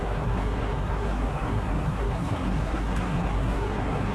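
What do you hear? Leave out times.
City street traffic: a steady low engine rumble.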